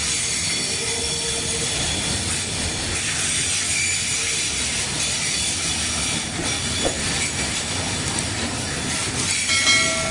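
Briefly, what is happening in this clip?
Loaded freight train flatcars rolling past with a steady rumble of steel wheels on the rails and a high, steady wheel squeal.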